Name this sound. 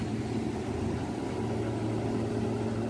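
motorboat engine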